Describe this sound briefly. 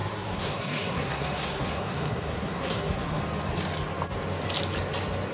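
Water from a garden hose pouring and splashing into a window air conditioner's condenser coil and fan shroud as it is rinsed clean, with a steady low hum beneath.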